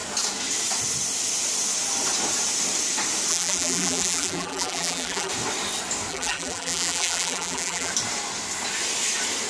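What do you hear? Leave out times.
Steady noise of production-line machinery.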